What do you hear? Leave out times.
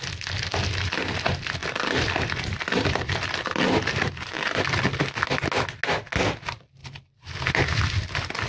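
Plastic bubble wrap crinkling and rustling as hands peel its sticky tape and unwrap it from a cardboard box, stopping briefly a few times.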